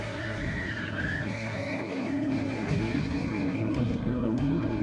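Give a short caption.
BMW E30 sedan being spun: the engine is held at high revs with its pitch sliding up and down, and the tyres squeal and skid on the tarmac.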